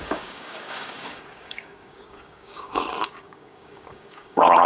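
A man takes a short sip of tea from a mug about three seconds in, then lets out a long vocal 'aah' lasting about a second near the end.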